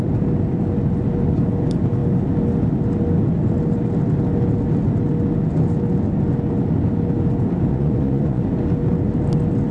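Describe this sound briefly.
Steady low rush of engine and airflow noise inside the cabin of an Airbus A321-212 with CFM56 engines in flight, with one steady humming tone held over it.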